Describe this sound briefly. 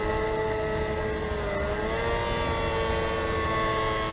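Snowmobile engine running under way.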